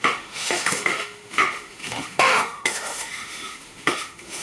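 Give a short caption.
A steel spoon stirring puffed lotus seeds (phool makhana) through hot jaggery caramel in a non-stick kadai, scraping and clinking against the pan, with a light sizzle.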